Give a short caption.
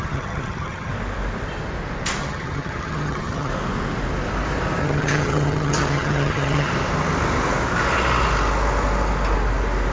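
Motorcycle riding through city traffic: a steady mix of its own engine, the surrounding cars and trucks, and a low rumble, with a few short clicks.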